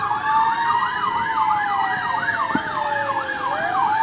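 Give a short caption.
Several fire truck sirens sounding together.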